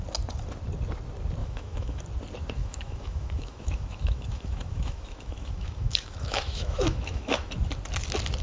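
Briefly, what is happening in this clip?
Close-miked eating: a person chewing soft rice noodles and biting and crunching crisp fresh lettuce leaves.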